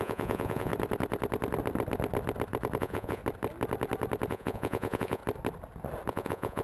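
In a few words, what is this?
paintball gun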